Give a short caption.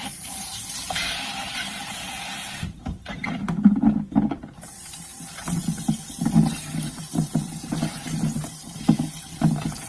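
Kitchen faucet running into a stainless-steel sink while small potatoes are rinsed and rubbed by hand in a plastic colander, the potatoes knocking and rolling against each other in the colander. The water breaks off briefly early on.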